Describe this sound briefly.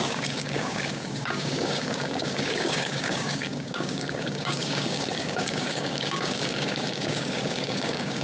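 Bottle gourd and shrimp sizzling in a metal pot while a wooden spatula stirs them, with many sharp clicks and scrapes of the spatula against the pot.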